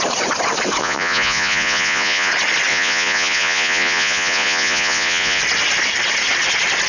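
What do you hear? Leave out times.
CNC-driven PrimeWeld Cut60 plasma torch cutting quarter-inch steel plate over a water table.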